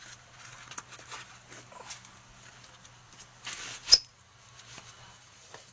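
Rustling and small clicks of a basketball sneaker being laced up by hand, over a steady low hum, with one sharp click a little past the middle as the loudest sound.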